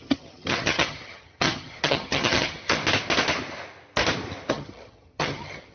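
A string of firecrackers going off on the ground: a rapid, irregular crackle of sharp bangs for about five seconds, ending with a last bang near the end.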